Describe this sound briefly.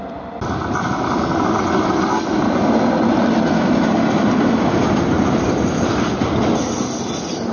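Class 73 electro-diesel locomotives hauling a railhead treatment train pass close along a platform.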